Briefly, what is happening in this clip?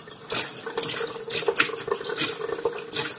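Kitchen tap running a thin stream into a stainless steel sink while a cat laps at the stream, making a fast series of splashy ticks.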